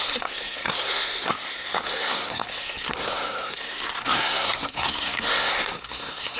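Bicycle freewheel hub ratchet clicking as the rear wheel turns without pedalling. Irregular sharp clicks and knocks come through from the bike moving over rough ground.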